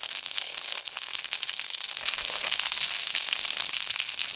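Giant river prawns sizzling on a hot flat stone over a wood fire: a steady, dense crackle of tiny pops.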